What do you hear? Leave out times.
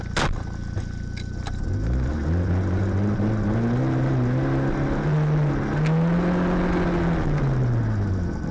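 Car engine idling with a steady low hum and a thin high whine, broken by a couple of sharp clicks.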